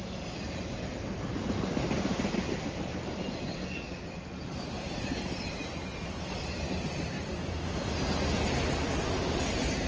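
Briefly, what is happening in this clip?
Freight train of enclosed autorack cars rolling past close by.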